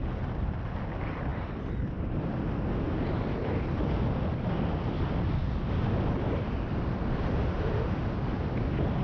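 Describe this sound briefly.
Wind rushing over a skier's camera microphone on a fast run down a groomed piste, mixed with the skis hissing over the packed snow.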